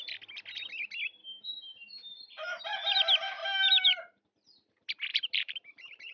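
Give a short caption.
A caged opior songbird singing in about ten separate bursts with short pauses between them.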